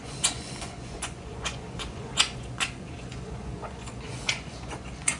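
A person chewing food with the mouth close to the microphone: soft, irregular wet mouth clicks and lip smacks, about a dozen in all, the sharpest about two seconds in.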